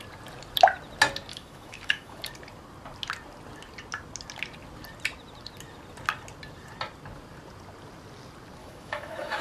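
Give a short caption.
Wire whisk folding whipped cream in a glass bowl, its wires ticking lightly against the glass over and over.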